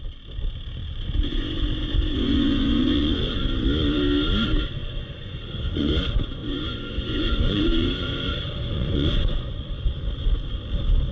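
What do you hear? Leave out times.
Husqvarna motocross bike's engine under riding load, revving up through the gears and easing off several times as the throttle is opened and shut.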